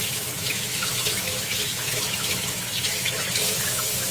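Steady sizzling hiss of jumbo shrimp cooking on an open electric contact grill, with a few faint crackles.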